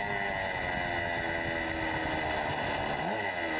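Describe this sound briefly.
Motorcycle engine at full effort on a track, close to an on-bike camera.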